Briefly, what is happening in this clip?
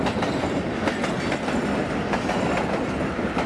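Pakistan Railways diesel locomotive approaching with a steady low engine drone.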